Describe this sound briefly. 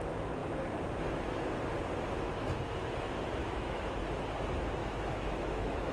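Ride noise inside an R68 New York subway car under way: a steady, loud rumble and roar of the wheels on the rails, with a few faint clicks.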